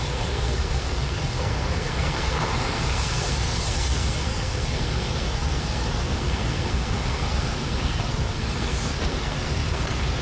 Sound of the waves, Shipbuilding Factory Sound
Zoom H2n MS+XY +Sptial Audio